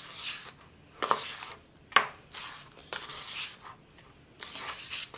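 Metal spoon stirring thick, sticky slime in a bowl: wet squelching and smacking as the glue sets up with the saline activator, with a few sharp clinks of the spoon against the bowl.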